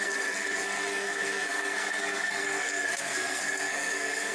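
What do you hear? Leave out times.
Electric meat grinder running steadily while grinding chunks of raw lamb and beef pushed in with a plastic pusher: a steady motor hum with a high whine.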